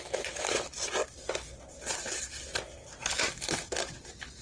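Paper rustling and crinkling as a folded white sheet is handled and opened out, in scattered short crackles with a longer rustle near the end.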